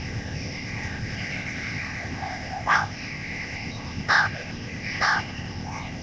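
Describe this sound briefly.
Birds calling: about sixteen short, sharp calls at irregular intervals, over a steady high-pitched background chorus.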